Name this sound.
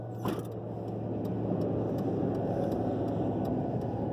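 vehicle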